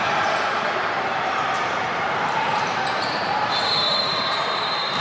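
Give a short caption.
Basketball bouncing on a hardwood gym court during live play, a series of short thuds in the echo of a large gym, over the general hubbub of players and spectators.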